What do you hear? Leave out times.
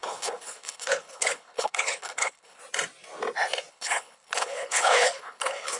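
Gritty scraping and crunching of gloved hands digging in dry, stony soil.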